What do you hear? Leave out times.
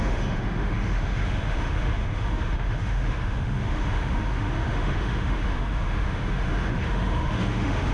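Loud cabin noise of the MINI John Cooper Works Buggy rally car driven at speed on a rough gravel track: its engine, drivetrain and tyre noise.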